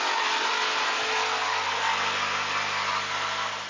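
Mafell P1cc jigsaw running steadily with its blade cutting through a wooden board, a steady motor hum under the sawing noise; the sound fades out near the end.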